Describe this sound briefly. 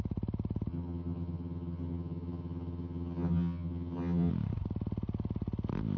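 Yamaha WR250F's 250 cc single-cylinder four-stroke engine idling through a full Akrapovič titanium exhaust, with an even pulse.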